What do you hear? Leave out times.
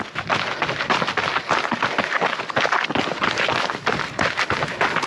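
Running footsteps on a rocky mountain trail.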